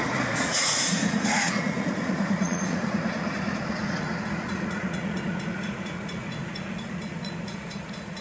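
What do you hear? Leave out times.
Norfolk Southern freight train passing over a road crossing.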